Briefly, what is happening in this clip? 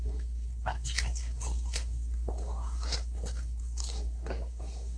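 Close-miked biting and chewing of a pizza slice, the baked crust crunching in many small crisp strokes, over a steady low hum.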